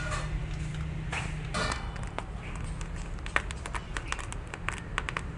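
Short soft rasps of a cat licking a kitten's fur, then a kitten's claws scratching and catching on denim jeans: a quick run of small ticks and scrapes through the second half.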